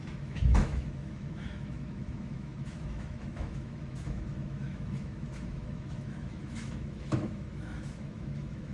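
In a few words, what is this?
cupboard door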